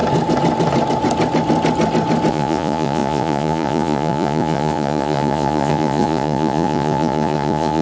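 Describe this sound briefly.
Brother computerized embroidery machine stitching at a fast, even rhythm over a steady whine, needle sewing through holographic vinyl layers in the hoop during the final stitching of an embroidered bow.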